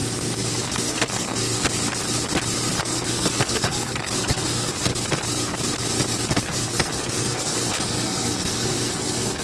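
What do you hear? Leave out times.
Mercury four-stroke outboard motor running steadily at speed while towing a banana boat. It gives a constant engine hum under a loud hiss of wind and churning water.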